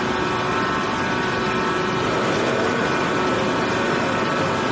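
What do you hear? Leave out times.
Tyre bead-ring cutting machine running.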